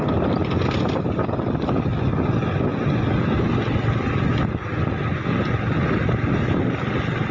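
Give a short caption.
Motorcycle riding along at a steady speed: its engine running under wind rushing over the microphone.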